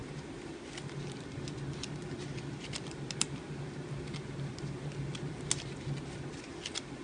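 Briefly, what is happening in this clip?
Vegetable peeler scraping the skin off a matsutake mushroom: faint, irregular small clicks and scratches as the blade catches the skin.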